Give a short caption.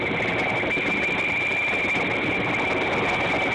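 Sikorsky S-64 Skycrane heavy-lift helicopter hovering close by: a loud, steady high turbine whine over a dense rush of rotor noise.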